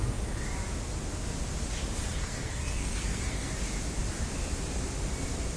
230503 2414-2 FR ChurchBell
Church bell ringing two time in a very calm village, take 2 (binaural, please use headset for 3D effects).
I recorded this church bell at 2PM, during a very calm afternoon, in the old village of Peillon (South-East of France).
First, one can hear some wind in the cobbled street, a distant blackbird, and a fly buzzing. Then, at 0’58’’, the bell will ring two times.
Recorded in May 2023 with an Olympus LS-P4 and Ohrwurm 3D binaural microphones.
Fade in/out and high pass filter at 60Hz -6dB/oct applied in Audacity.
(If you want to use this sound as a mono audio file, you may have to delete one channel to avoid phase issues).
buzzing, fly, field-recording, breeze, blackbird, isolated, 2-o-clock, France, quiet, atmosphere, binaural, soundscape, silent, 2PM, Peillon, buzz, bell, calm, birds, wind, desolated, church-bell, flies, ambience, village